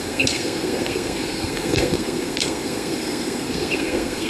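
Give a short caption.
A driver striking a golf ball off the tee.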